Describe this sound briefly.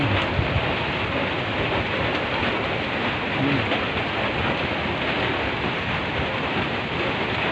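Steady rain falling on a corrugated zinc roof, a constant noisy hiss.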